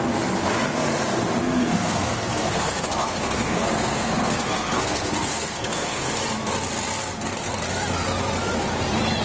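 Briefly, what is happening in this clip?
Classic cars and a gasser-style hot rod cruising slowly past, engines running, amid steady crowd chatter.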